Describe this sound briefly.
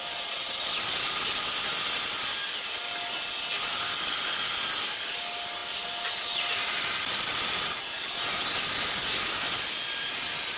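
Band saw cutting a curved wooden piece.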